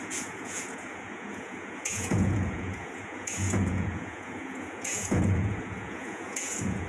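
A metal palette knife scraping and knocking against a steel tray as whipped cream is scooped up. There are a few light clicks at first, then four louder scrapes about a second and a half apart, over a steady background hiss.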